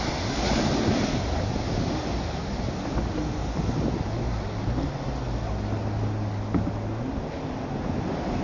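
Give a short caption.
Jet ski engine running as the craft carves turns close by, under steady wind noise on the microphone and the wash of waves and spray.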